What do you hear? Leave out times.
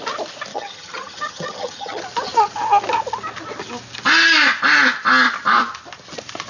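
A flock of chickens clucking while feeding together, with short calls throughout.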